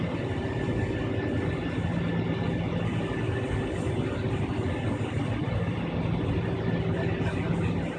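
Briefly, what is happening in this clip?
Avro RJ100 turbofan engines heard from inside the cabin, running steadily at low power as the jet taxis: a constant hum with a few held tones.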